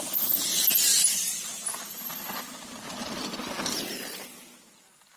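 Two mountain bikes passing one after the other on a dirt trail: tyres on dirt, with chain and freewheel clicking and rattling. The first pass, in the first second and a half, is the louder; the second comes about three seconds in, and the sound dies away by about five seconds in.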